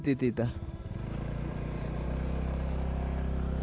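Motorcycle engine idling with a steady, low, even hum, starting about a second in after a few spoken words.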